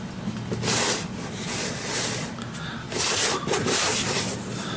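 A cardboard box being handled and slid on a tabletop: a few short scraping rustles, two of them close together a little past the middle.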